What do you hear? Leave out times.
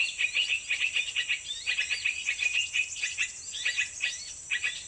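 Small birds chirping rapidly and continuously in high, twittering runs, over a steady high insect drone.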